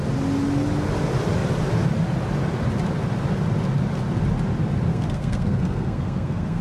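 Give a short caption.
Porsche Panamera S's 4.8-litre V8 and road noise heard from inside the cabin while driving.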